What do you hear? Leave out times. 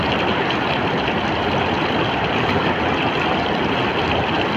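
Shallow river running over stones and gravel, a steady rushing of water.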